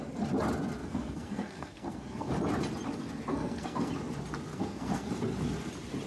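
Engine of an old home-made concrete mixer running, an uneven mechanical chugging.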